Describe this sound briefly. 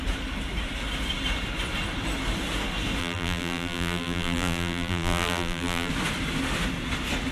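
Freight train of high-sided open wagons rolling slowly past, with a steady low rumble of wheels on rail.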